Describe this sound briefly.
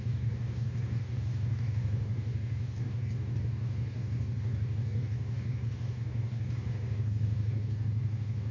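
Steady low engine hum, like a motor vehicle idling close by, even and unbroken, with a faint hiss of rain over it.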